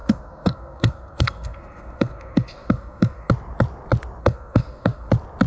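Steady hammering, about three sharp strikes a second: a large carved wooden tarp peg being driven into the forest ground.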